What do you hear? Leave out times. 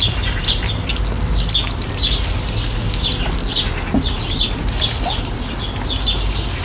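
Five-week-old puppies eating raw meat, with scattered sharp chewing and smacking clicks. High, quick chirping runs throughout.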